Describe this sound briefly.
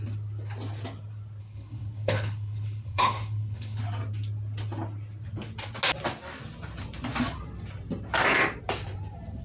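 Dishes and kitchen utensils clinking and knocking as they are handled and put away.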